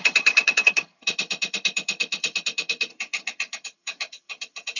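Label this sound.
metal clicking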